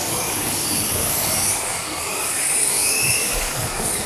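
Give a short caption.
Several RC off-road model buggies racing, their motors whining repeatedly up and down in pitch as they accelerate and brake around the track, with tyre and track noise underneath.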